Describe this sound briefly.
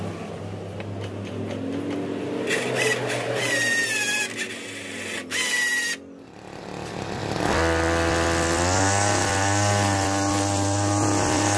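Small TU26 two-stroke engine on a homemade remote-controlled lawn mower running, its speed rising and falling.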